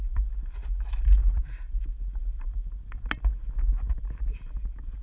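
Irregular knocks, scuffs and rustling of someone moving, over a low rumble of handling noise. One sharper click comes about three seconds in.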